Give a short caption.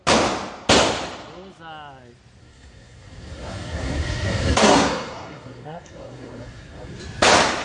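Handgun shots fired one at a time at a paper target, about a dozen in all.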